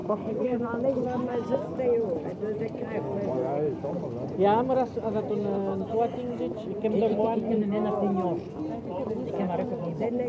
Aalst, België - Local market
Grote Markt, Nieuwstraat, Hopmarkt. Long walk in the local market, taking place on Saturday morning. At several times, we hear the elderly talking to each other.